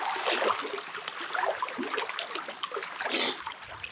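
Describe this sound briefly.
Lake water trickling and lapping at the shore.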